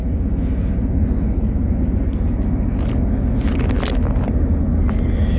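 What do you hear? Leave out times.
Passenger train running, heard from inside the carriage: a steady low rumble that slowly grows as the train pulls away from a station and gathers speed.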